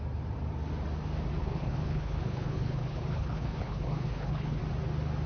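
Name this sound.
boat engine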